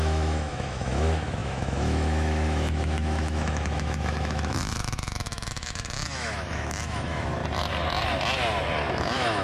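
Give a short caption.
Small gasoline engine revving.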